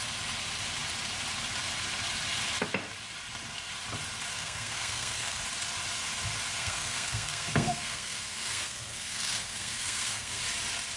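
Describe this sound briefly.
Mixed vegetables sizzling in a stainless steel pan over a gas flame just after soy sauce and sugar have been poured in, with a wooden spoon stirring them.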